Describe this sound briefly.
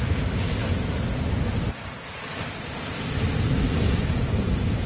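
Strong wind buffeting the microphone.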